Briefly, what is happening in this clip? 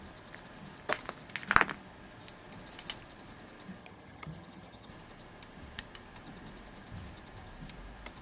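Scattered sharp clicks and snaps, often in quick clusters of two or three.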